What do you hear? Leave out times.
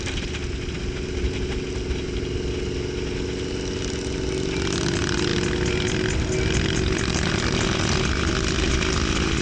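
Harley-Davidson Street Glide Special's V-twin running at highway cruise under heavy wind rush.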